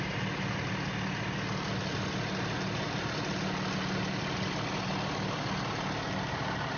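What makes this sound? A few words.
fire engine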